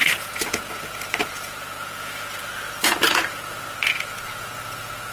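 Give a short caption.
A few faint, scattered clicks and taps of small plastic diamond-painting drills, tweezers and plastic bags being handled on a tabletop.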